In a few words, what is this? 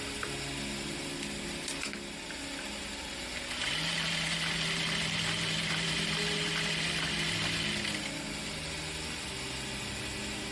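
sewing machine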